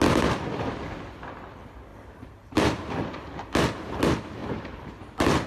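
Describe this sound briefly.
Aerial fireworks exploding.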